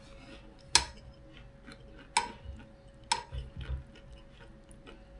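A metal spoon clinking against a bowl of food: three sharp clinks about a second and a half apart, with fainter taps and scrapes between them, over a faint steady hum.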